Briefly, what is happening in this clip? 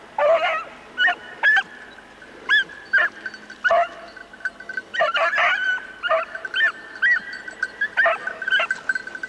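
Hunting beagle giving tongue in short, irregular bays and yelps while working to flush a hare from cover.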